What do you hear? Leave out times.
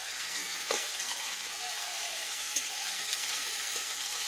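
Food sizzling steadily in hot oil in a steel kadai, with a metal spatula scraping and stirring through it and a few sharp clicks where it knocks the pan.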